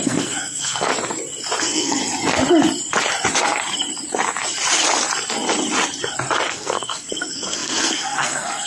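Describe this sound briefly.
Footsteps, scuffs and small knocks of people scrambling over a low concrete wall and stepping onto a concrete floor, with faint low voices.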